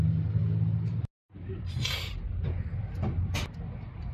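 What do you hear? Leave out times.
Metal clinks of a wrench working on engine fittings over a steady low hum, with a few short noisy scrapes and rattles.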